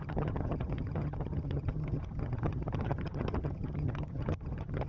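Near-gale wind (force 7) buffeting the camera microphone: a loud, steady low rumble with rapid, uneven flutter.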